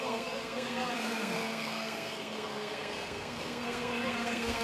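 Racing go-karts' two-stroke engines running on track, a steady buzzing drone, with a few notes dropping in pitch in the first second or two.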